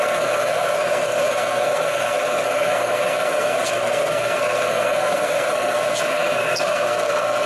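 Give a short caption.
Manual milling machine spindle running steadily while an end mill is slowly fed into a metal block, cutting and throwing chips, with a steady hum.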